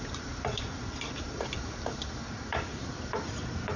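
Chicken curry simmering in a metal pot and being stirred with a spoon: irregular soft clicks and pops, two or three a second, over a low hiss.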